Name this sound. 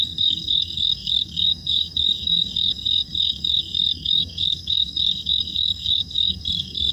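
cricket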